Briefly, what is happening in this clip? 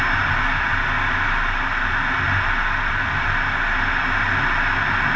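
Steady, loud rush of engine and airflow noise inside an F-16 Fighting Falcon cockpit in flight, with a low hum beneath it.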